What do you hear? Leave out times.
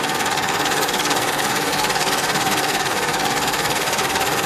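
A small machine running steadily: an even mechanical whirr with a constant hum that does not change through the whole stretch.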